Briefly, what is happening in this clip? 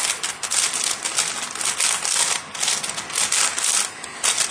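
Plastic layers of a Crazy 3x3 Earth puzzle cube clicking and clacking as it is turned quickly by hand.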